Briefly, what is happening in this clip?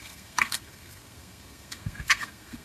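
Hands rummaging through a plastic tray of scrapbooking embellishments.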